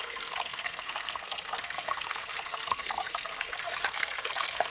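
Water trickling and babbling steadily, as from a small stream.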